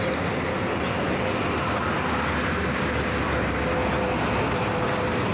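Diesel locomotive engine running steadily as the locomotive creeps slowly forward to couple onto the carriages: an even running noise with a low rumble and a constant thin tone over it.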